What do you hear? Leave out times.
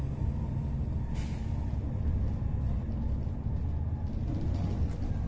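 Plaxton President double-decker bus heard from inside its lower deck: the diesel engine rumbles and the ZF automatic gearbox whines loudly.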